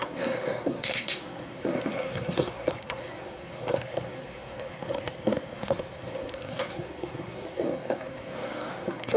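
Handling noises: scattered clicks, taps and rustles from a power cord being plugged in and a camera being moved, with a sharp cluster of clicks about half a second in. The fan itself is not yet running.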